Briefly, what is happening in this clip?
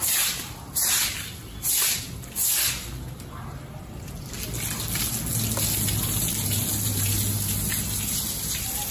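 Water from a garden hose spraying onto a wet concrete floor as a steady rush.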